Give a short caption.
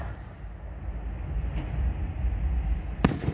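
Aerial fireworks shells bursting.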